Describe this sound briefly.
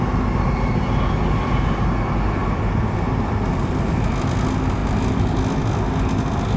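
Nuremberg U-Bahn DT3 train running through a tunnel, heard from inside: a steady, loud rumble of wheels on rails.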